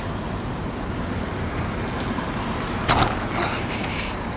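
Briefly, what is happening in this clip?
Insects trilling: one steady, high, finely pulsing trill over a steady background hiss.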